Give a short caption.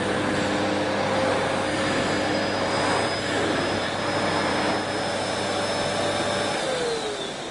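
Hoover Discovery bagless cylinder vacuum cleaner running, just switched on, its motor whine climbing slowly in pitch.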